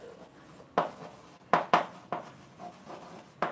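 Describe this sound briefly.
Chalk writing on a blackboard: a series of short, sharp taps and scrapes as letters are written, about seven strokes spread unevenly.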